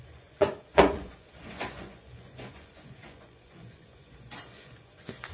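Hands turning and tossing chopped herbs through couscous in a wooden bowl, with a few sharp knocks, the loudest about half a second in.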